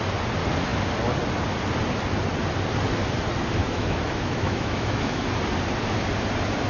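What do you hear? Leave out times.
Waterfall rushing: a steady, unbroken wash of falling water.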